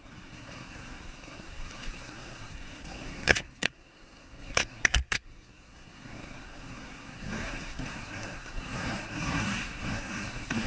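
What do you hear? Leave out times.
Dirt bike engine running and revving on a rough trail, its pitch rising and falling.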